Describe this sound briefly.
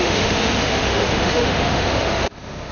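Several people talking at once over a steady low hum, typical of roadside crowd chatter.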